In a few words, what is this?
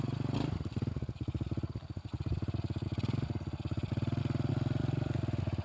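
motorcycle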